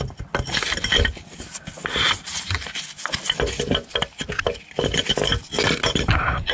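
Irregular metallic clinks and knocks, many in quick succession.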